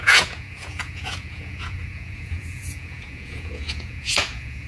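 Tarot cards being handled: a short swish of a card sliding just after the start, faint rustles and ticks, and a sharp card snap about four seconds in.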